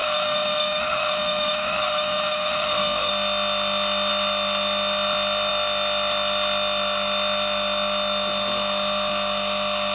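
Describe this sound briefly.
Brushed (collector) electric motor running steadily at speed, with a constant whine.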